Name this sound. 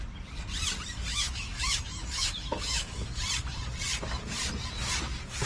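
fishing pole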